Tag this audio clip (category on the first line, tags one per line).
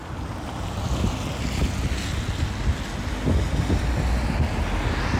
Sound effects > Vehicles
outside
vehicle
car
automobile